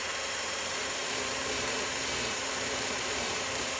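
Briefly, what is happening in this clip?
Cordless drill running steadily, spinning a rubber-fingered quail plucker attachment while a scalded quail is held against it to strip its feathers.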